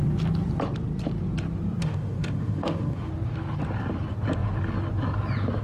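Wooden pestle pounding watermelon flesh in a stone mortar: wet thuds and clicks, with two sharp knocks about two seconds apart. Then wet squelching as a hand squeezes and mixes the mashed pulp.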